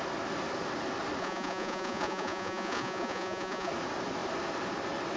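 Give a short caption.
Steady loud running noise of an automatic packaging machine with pneumatic cylinders.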